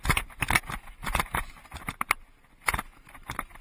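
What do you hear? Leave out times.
Mountain bike rattling and clattering as it rides over a rocky, gravelly trail, the tires crunching on loose stones.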